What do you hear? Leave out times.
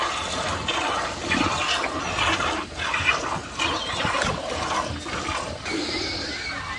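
A cow being milked by hand: quick squirts of milk streaming into a bucket, one after another in a steady run.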